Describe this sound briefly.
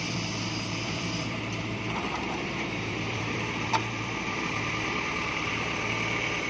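Mini crawler excavator's engine running steadily as the machine tracks and swings.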